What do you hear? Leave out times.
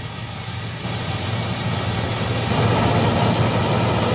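Case IH Steiger 620 Quadtrac's six-cylinder diesel engine working under load, pulling an 870 Ecolo-Tiger disk ripper through corn stubble.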